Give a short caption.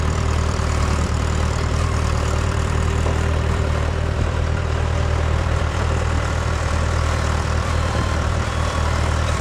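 The four-cylinder John Deere diesel engine of an Arrow HJ1250R concrete breaker running steadily as the machine is driven.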